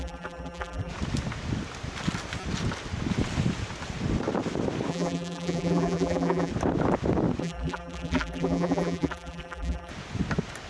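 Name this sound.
wind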